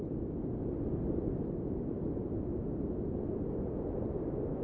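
Steady low rumbling noise with no distinct tones or events.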